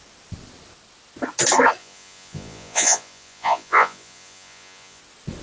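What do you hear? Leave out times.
Scattered short clicks and brief rustles, a dozen or so at irregular intervals, with complete silence between them.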